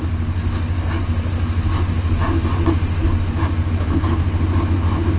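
A steady low hum with a fast flutter, under faint light taps about twice a second from a stylus writing kanji strokes on a tablet screen.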